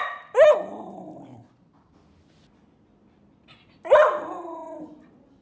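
Border collie giving loud, tantrum-like bark-howls: two in quick succession, then a third about four seconds in. Each starts sharply and slides down in pitch as it trails off.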